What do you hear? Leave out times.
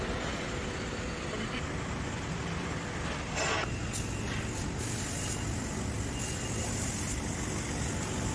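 CNC laser cutting machine cutting a stainless steel sheet.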